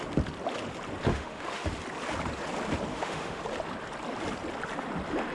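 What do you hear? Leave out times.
River riffles rushing and splashing around a kayak's hull, with scattered sharp splashes.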